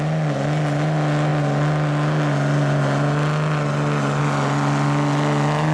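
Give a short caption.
Diesel pickup truck's engine held at high revs under full load while pulling a weight-transfer sled; the pitch stays steady.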